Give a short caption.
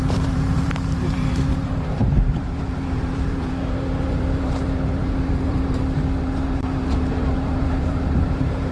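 Truck engine running steadily with a constant hum, over scattered clicks and knocks.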